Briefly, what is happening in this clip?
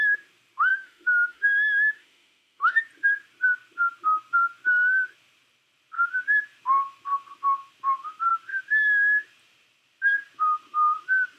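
A tune whistled by a person, with no accompaniment, in four phrases of short notes, some swooping up into the note.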